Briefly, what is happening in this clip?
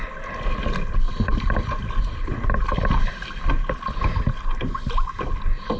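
Kayak paddles dipping and splashing in lake water at an irregular rhythm, with water sloshing against the hull. A faint steady whine runs underneath.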